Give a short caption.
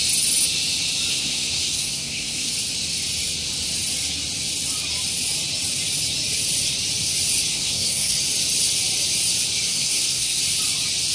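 Cicadas (tonggeret) calling shrilly from the trees: a dense high-pitched buzz that swells and fades in quick regular pulses.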